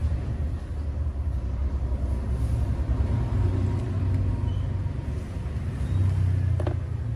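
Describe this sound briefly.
A spring-loaded desoldering pump snaps a few times as solder is sucked off a circuit board, over a steady low rumble of passing road traffic.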